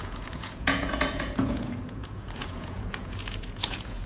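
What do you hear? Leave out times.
Packaging being opened by hand: kitchen scissors cutting the tape on a cardboard box.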